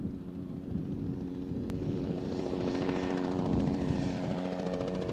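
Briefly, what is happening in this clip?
A light two-bladed helicopter approaches and passes overhead. The rotor chop and engine tones grow steadily louder.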